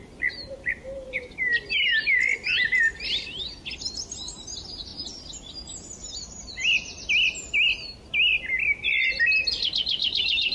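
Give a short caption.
Small birds chirping: runs of quick, high chirps and fast trills in bursts, with brief lulls now and then.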